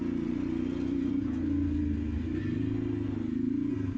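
Honda GX270 single-cylinder four-stroke go-kart engine running at a steady speed.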